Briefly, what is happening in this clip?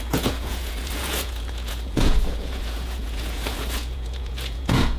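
Cardboard shipping box being pulled and torn open, with packing tape crackling and packaging crinkling.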